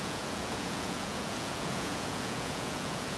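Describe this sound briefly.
Continuous rushing of river whitewater pouring through a standing wave rapid.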